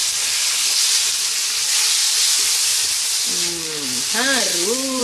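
Deboned chicken feet, bell pepper strips and celery sizzling steadily in hot oil in a wok while a spatula turns them.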